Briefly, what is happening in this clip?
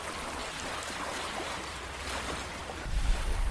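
Small waves lapping on a pebbly lake shore, a gentle steady wash.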